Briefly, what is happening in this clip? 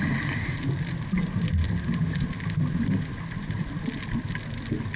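Scuba diver's regulator underwater.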